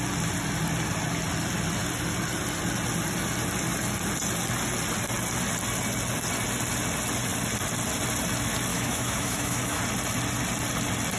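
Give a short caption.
A steady low motor hum runs under shrimp simmering in broth in a frying pan.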